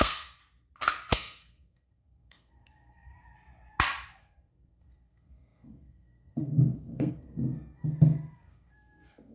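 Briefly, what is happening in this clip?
A WE G34 Gen 4 gas blowback airsoft pistol being handled: about half a dozen sharp mechanical clicks and clacks as the slide goes onto the frame and the slide and trigger are worked.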